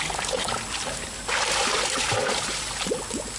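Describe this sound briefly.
Water sloshing and trickling as young monkeys wade and swim in a shallow pool, with small drips and clicks and a few louder splashes.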